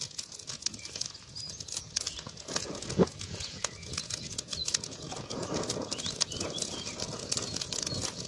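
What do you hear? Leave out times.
Small twig campfire catching, with faint crackling and scattered pops that grow more frequent as the flames build.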